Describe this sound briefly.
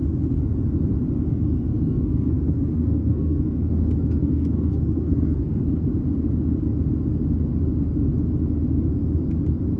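Steady low rumble inside a jet airliner's cabin in flight: engine and airflow noise heard from a window seat over the wing.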